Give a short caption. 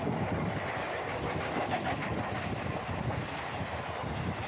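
Express passenger train passing close at speed.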